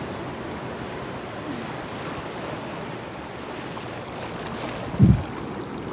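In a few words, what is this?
ocean waves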